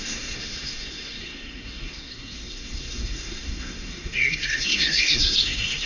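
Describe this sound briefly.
Birds singing.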